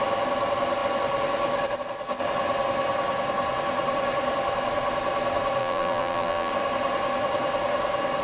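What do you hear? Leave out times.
Metal lathe running with a steady hum while a single-point tool turns a taper on a spinning center punch blank. The cut gives a few short high-pitched squeals.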